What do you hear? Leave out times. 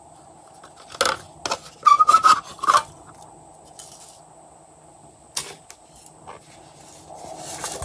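Hands handling small hard-plastic toy-fridge cases and slime add-ins: scattered clicks, taps and knocks of plastic lids and parts.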